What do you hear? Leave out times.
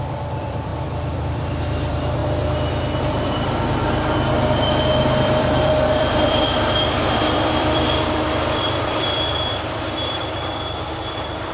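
MBTA commuter rail train led by its diesel locomotive approaching and passing: a steady low engine drone that grows louder.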